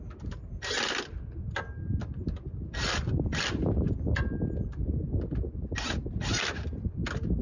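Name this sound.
hose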